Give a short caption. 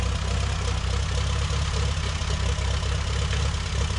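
1952 Case VAC tractor's four-cylinder gasoline engine running steadily at low revs while the tractor is driven.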